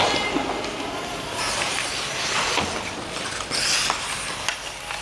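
Ice hockey sticks clacking on puck and ice, about six sharp knocks spread over a few seconds, over the scrape and hiss of skates on the ice in an indoor rink, with a brief skate-scrape hiss about four seconds in.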